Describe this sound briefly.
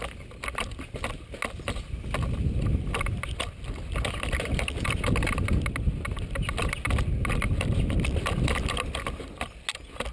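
Downhill mountain bike riding fast down a dirt trail.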